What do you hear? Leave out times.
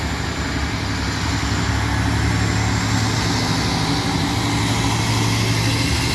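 Diesel railcars running at a railway station: a steady engine rumble with a low hum.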